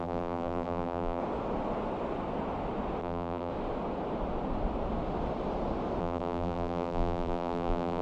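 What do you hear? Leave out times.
Pacific Ocean surf washing steadily onto the beach, with wind gusting over the microphone as a low, uneven rumble.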